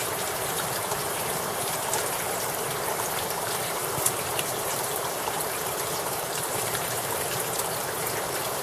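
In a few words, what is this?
spring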